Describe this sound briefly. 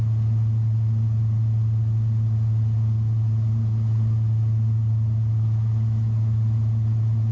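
Boat engine running at a steady cruise, heard from inside the cabin as a loud, even low drone.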